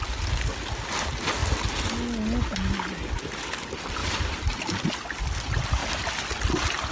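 Seawater lapping and splashing against the side of a fish pen and its net, with small splashes at the surface and an uneven wind rumble on the microphone.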